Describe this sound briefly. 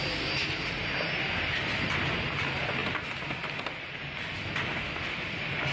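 X-fold wrapping machine running, wrapping rolls of biscuits: a steady low hum under frequent irregular mechanical clicks and clatter.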